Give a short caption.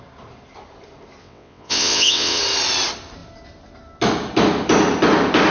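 Cordless drill-driver screwing into wooden boards: a few sharp knocks.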